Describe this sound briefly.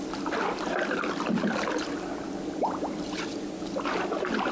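Canoe paddle strokes.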